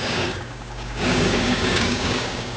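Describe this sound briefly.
Soft rubbing and sliding noise as the clock's wooden enclosure is handled and turned around on the desk, in two faint swells.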